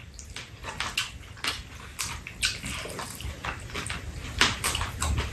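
Eating sounds: metal spoons clicking and scraping against bowls, with wet chewing and slurping of fried rice and soup.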